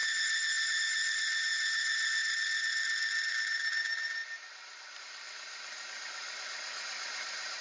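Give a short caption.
Oil film strength tester running under load in hot engine oil: the test sample rubs against the motor-driven rotating ring, giving a loud, steady, high-pitched squeal.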